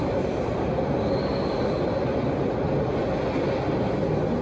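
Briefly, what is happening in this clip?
MBTA Orange Line subway train passing on the far track, its wheels rumbling on the rails.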